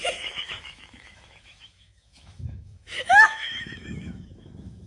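A person laughing, loudest about three seconds in.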